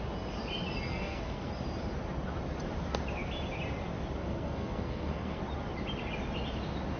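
Steady low outdoor background noise at a football pitch, with a few faint, short, high-pitched calls now and then and one sharp click about three seconds in.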